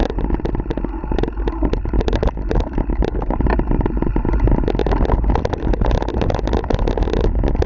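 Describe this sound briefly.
Mountain bike rolling fast down a dirt and leaf-covered singletrack, picked up by a camera on the bike: constant wind buffeting on the microphone over tyre rumble, with frequent rattles and knocks from the bike over rocks and roots.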